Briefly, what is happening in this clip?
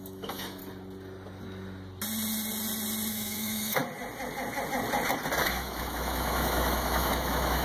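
Cold start of an Oliver 880 tractor's naturally aspirated Waukesha straight-six diesel through a straight-pipe exhaust.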